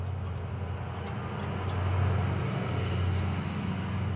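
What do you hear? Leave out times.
A motor vehicle passing by.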